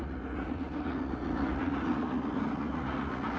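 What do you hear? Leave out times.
Steam locomotive working steadily as it approaches through tunnels.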